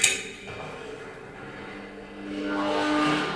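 A tam-tam in an experimental improvisation with acoustic feedback: a sharp hit about a quarter second in, its shimmer dying away, then a shimmering wash that swells and fades in the second half over steady low tones.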